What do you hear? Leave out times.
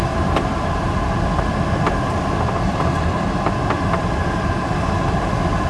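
Steady rush of air over a Duo Discus glider's canopy and fuselage, heard inside the cockpit on final approach, with faint steady tones and a few light clicks.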